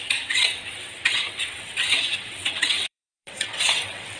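A spatula scraping around a metal pot, stirring roasted semolina and sugar in ghee in repeated quick strokes. The sound cuts out briefly a little past two and a half seconds in.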